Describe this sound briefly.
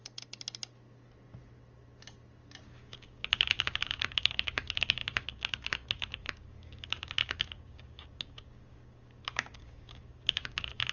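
Typing on a mechanical keyboard built with stock Gateron Cream Soda switches, GMK Devoted keycaps, TX stabilisers and a top-mounted POM plate with paper-towel and force-break mods.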